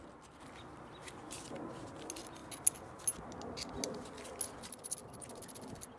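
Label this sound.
metal parts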